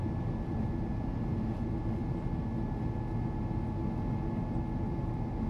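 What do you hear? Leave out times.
Steady roar of a Boeing 777-300ER's GE90 turbofan engine in flight, heard from inside the cabin: a dense low rumble with a few steady whining tones above it.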